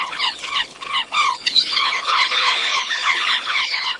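A flock of gulls calling: many short calls overlap one another throughout, several of them sliding down in pitch.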